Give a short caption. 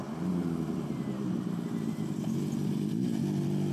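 Exhaust note of a Honda CB400Four's air-cooled inline-four engine through a short aftermarket exhaust, cruising at a steady speed with wind and road noise.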